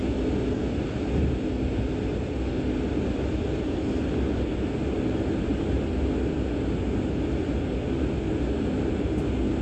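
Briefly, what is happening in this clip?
Steady jet engine hum and cabin noise heard from inside a KLM Cityhopper Embraer regional jet as it taxis.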